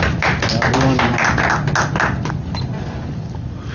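A few people clapping briefly, a dozen or so irregular claps that die away about two and a half seconds in.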